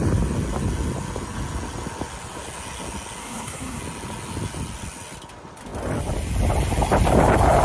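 Wind rushing and buffeting over the microphone of a camera carried on a moving bicycle. It dips briefly about five and a half seconds in, then swells into louder, harsher buffeting near the end.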